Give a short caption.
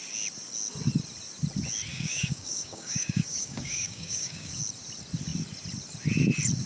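Insects, cricket-like, trilling in a steady, evenly pulsed high-pitched chorus, with scattered short bird chirps over it. Irregular low thumps and rumbles on the microphone come and go.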